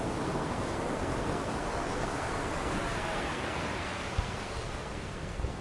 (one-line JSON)
{"title": "台東市, Taiwan - The beach at night", "date": "2014-01-16 18:43:00", "description": "Sitting on the beach, The sound of the waves at night, Zoom H6 M/S", "latitude": "22.75", "longitude": "121.16", "timezone": "Asia/Taipei"}